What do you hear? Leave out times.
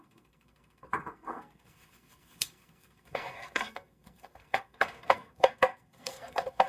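Kitchen tongs knocking against a small pan to tap diced garlic out into a sauté pan.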